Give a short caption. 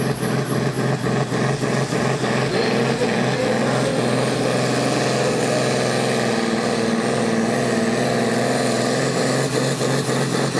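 John Deere pulling tractor's diesel engine running flat out under heavy load as it drags a weight-transfer sled.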